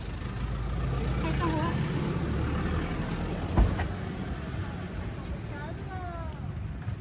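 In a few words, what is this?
vehicle engine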